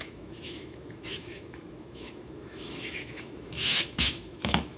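Laser-cut plywood parts being handled and fitted together by hand, with light rubbing and scraping of wood on wood. Two sharper handling noises come about four seconds in, and a smaller one just after.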